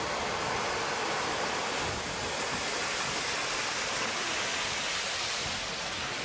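Steady rush of churned water from a small water-taxi boat's wake and propeller wash as it comes alongside the dock.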